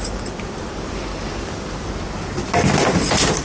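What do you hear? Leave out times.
Hard-shell suitcase packed with poker chip sets being handled and stood upright on carpet.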